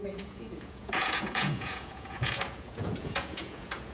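Several people sitting back down at tables: chairs shifting and objects knocking on tabletops in an irregular run of clatters and clicks, the loudest about a second in, with faint murmuring voices.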